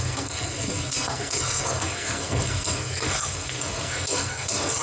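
Sliced onions sizzling in oil in a steel kadai, stirred with a spatula that scrapes and knocks against the pan about ten times at irregular intervals.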